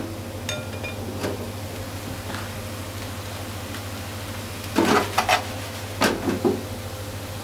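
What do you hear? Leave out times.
Atsuage (thick deep-fried tofu) and chopped leek sizzling steadily as they are stir-fried in a frying pan, with scattered clicks and knocks of utensils against the pan.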